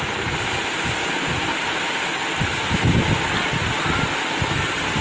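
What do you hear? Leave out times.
Steady background noise, an even hiss and rumble with no clear tone.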